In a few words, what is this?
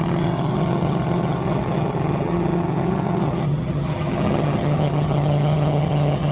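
motorcycle engine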